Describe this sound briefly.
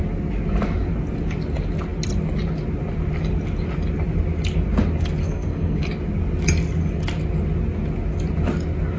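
Close-up chewing and mouth sounds of someone eating a soft, moist cornbread dressing, with scattered sharp clicks, over a steady low hum.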